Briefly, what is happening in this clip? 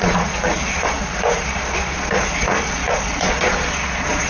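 Vegetables sizzling in sauce in a non-stick frying pan.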